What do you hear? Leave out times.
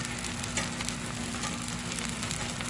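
T-bone steaks sizzling on a flat steel griddle over a fire pit.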